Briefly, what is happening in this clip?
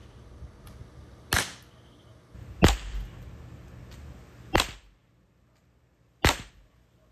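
A CO2-powered .50 calibre revolver firing steel-pointed darts.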